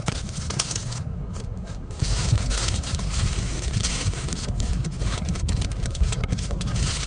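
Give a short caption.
Tissue paper crinkling and rustling as pieces are scrunched and pressed onto a foam board, over a steady low rumble.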